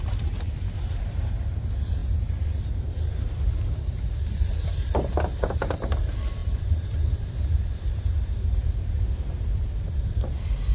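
Garden hose spray nozzle hissing as it sprays a fine mist, over a steady low rumble. A quick run of short sharp sounds comes about five and a half seconds in.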